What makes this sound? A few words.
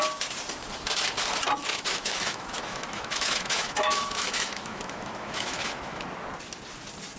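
paper wrapper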